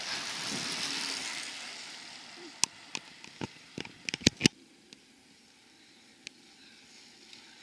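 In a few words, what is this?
bicycle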